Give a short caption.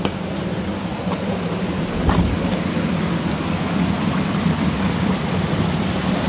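Shallow rocky stream running over stones and small cascades.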